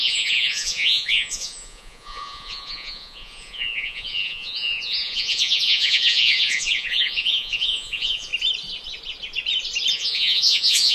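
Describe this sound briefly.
Birdsong: a dense chorus of small birds chirping and twittering without pause, quick high notes coming in waves.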